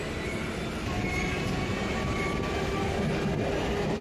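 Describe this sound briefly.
Suburban local train running, heard from inside the coach: a steady rumble of wheels on track with faint short squeals.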